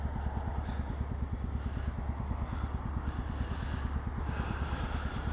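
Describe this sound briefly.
Royal Enfield Meteor 350's single-cylinder engine idling with an even low beat through an exhaust with the catalytic converter removed, heard through a microphone inside the rider's helmet.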